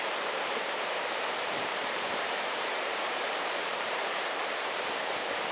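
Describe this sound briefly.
Churning river whitewater rushing at a steady level, a continuous even noise with little low rumble.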